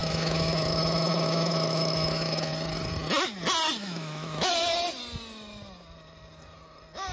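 Picco nitro engine in a Kyosho Inferno MP10T nitro truggy being run in: a steady high-pitched note for about three seconds, then two sharp revs, then a lower note fading as the truck moves away, and a rise again near the end. The driver finds it running a bit lean at the bottom end.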